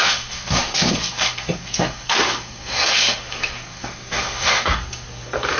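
Handling noises from a paper paint strainer being crinkled and set into a funnel, and a plastic mixing cup of primer with a wooden stir stick being picked up: a series of short rustles, scrapes and knocks about once a second, the loudest right at the start.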